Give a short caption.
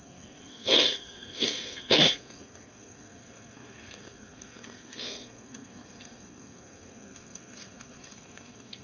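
Insects chirring steadily in a high, unbroken drone.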